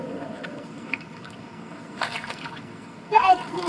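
Water splashing in a small plastic kiddie pool as a toddler moves and kicks in it: a short splash about two seconds in, then a louder one near the end together with a brief child's vocal sound.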